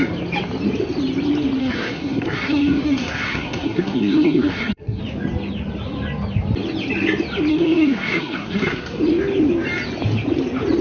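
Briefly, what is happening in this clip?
Poultry-yard birds calling.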